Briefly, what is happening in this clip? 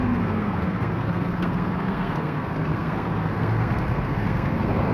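Heavy rain pouring onto pavement and a flooded road, a dense steady hiss, with cars driving through the wet street.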